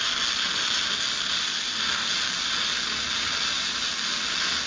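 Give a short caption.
Wire-feed welder arc crackling and hissing as pipes are tack-welded into a steel rake frame.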